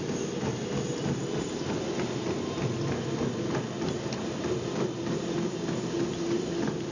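Someone running on a treadmill: a quick series of foot strikes on the moving belt over the steady noise of the belt and motor.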